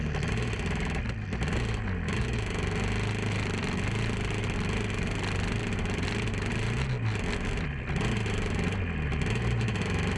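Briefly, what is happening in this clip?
Quad (ATV) engines revving hard, rising and falling in pitch.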